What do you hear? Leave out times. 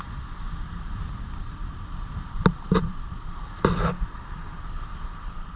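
Steady outdoor rush with wind buffeting the microphone as a low rumble.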